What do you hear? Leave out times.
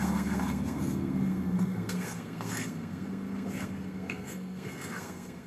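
A steel spatula stirs and scrapes thick, frothing Mysore pak batter around a steel kadhai, clinking now and then against the metal.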